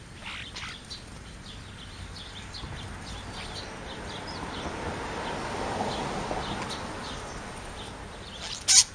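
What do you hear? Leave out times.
European starlings landing and feeding right beside the microphone: a few brief wing flutters and taps scattered through an outdoor background.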